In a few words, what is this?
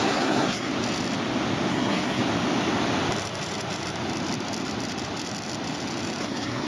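spillway water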